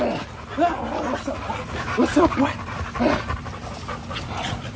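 American Bully dog panting, with a few short pitched vocal sounds scattered through.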